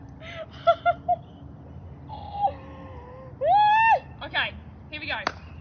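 A woman's nervous, wordless whimpers and squeals as she braces to step onto Lego bricks barefoot. There are three short yelps about half a second in and a longer high squeal about three and a half seconds in, which is the loudest. A single sharp click comes shortly before the end.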